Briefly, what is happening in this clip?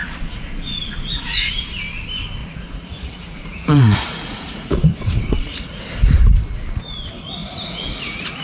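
Morning bird chorus: many birds chirping and whistling.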